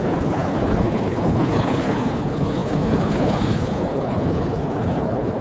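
Heavy storm surf breaking and churning over rocks: a loud, steady rush of water mixed with wind, the hiss swelling about one and a half to three and a half seconds in.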